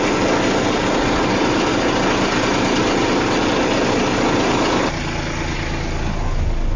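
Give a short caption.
Iveco Stralis truck's six-cylinder diesel engine idling steadily, its hum rising and falling in loudness as the microphone moves around the truck and into the cab.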